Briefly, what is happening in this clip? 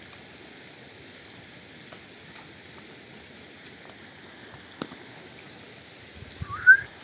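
Shallow mountain stream trickling steadily over stones.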